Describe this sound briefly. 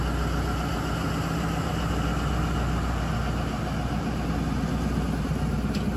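Diesel locomotive engine idling, a steady deep drone.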